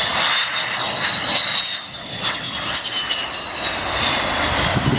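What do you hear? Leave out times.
A Boeing 777-300ER's jet engines on landing approach, growing louder with a faint falling whine.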